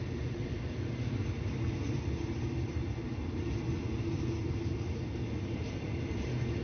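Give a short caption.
Passenger train's carriages rolling out of the station: a steady rumble of steel wheels on the rails.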